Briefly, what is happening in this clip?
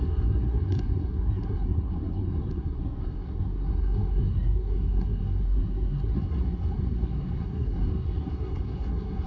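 Steady low rumble of road and engine noise inside a moving car's cabin. It starts and stops abruptly, each time with a brief louder spike.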